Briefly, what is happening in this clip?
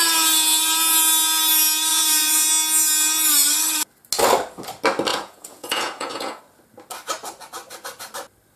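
Handheld rotary tool with a small cutting disc, grinding a white plastic plate.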